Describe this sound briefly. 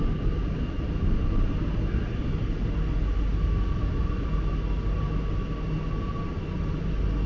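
Subway train running, heard from inside the passenger car.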